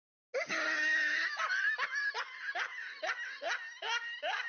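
A high-pitched laugh starting about half a second in: a run of quick rising 'hee-hee' pulses, about two or three a second, over a held pitch, stopping shortly before the end.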